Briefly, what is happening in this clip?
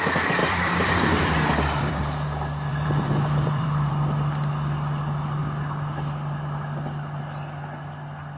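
An EMD diesel locomotive approaches with its engine drone growing louder.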